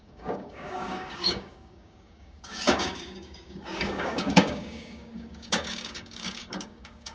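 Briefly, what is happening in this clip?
An old toaster oven being worked: knocks and rubbing of handling.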